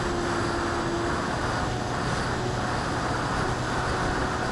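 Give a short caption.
Electric motor and propeller of a ParkZone Icon A5 RC plane whining through its onboard camera over a rush of wind.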